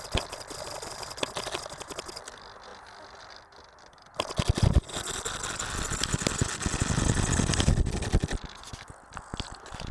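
Handling noise from the foam flying wing's onboard camera as the plane is picked up and carried: knocks, rubbing against clothing and buffeting on the microphone, loudest and rumbling for a few seconds around the middle.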